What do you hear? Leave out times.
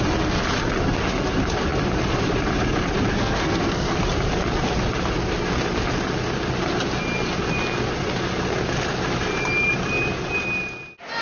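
Vehicle cabin noise on a rough dirt track: a steady engine drone and low rumble.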